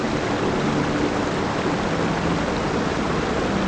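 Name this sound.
stream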